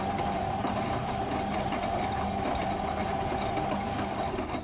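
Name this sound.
washing machine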